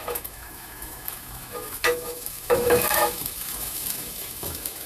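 Rolled egg omelet sizzling faintly in an oiled frying pan, with a few light clicks of the cooking utensils against the pan.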